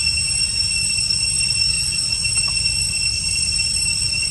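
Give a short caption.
Forest ambience: a steady high-pitched drone, the kind cicadas and other insects make, over a low rumble.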